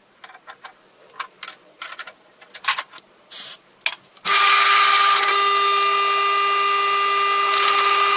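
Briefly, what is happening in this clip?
Scattered light clicks and scrapes of metal parts being handled and fitted into a plastic jig.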